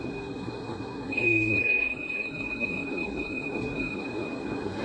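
Motorized mobile pallet racking running on its floor rails with a steady machine hum. A continuous high-pitched tone sounds from about a second in until near the end.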